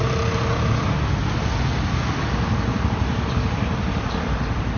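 Motor vehicle noise: a steady low engine rumble with road traffic.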